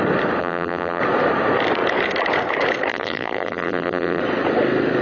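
Motor scooter on the move: steady wind and road noise over the camera mounted near the handlebars. In the middle comes a quick run of sharp taps and clicks lasting about a second and a half.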